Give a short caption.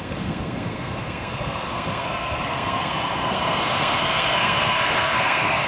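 Airliner jet engines at takeoff power: a climbing Airbus A320 passing with a loud whine of several tones.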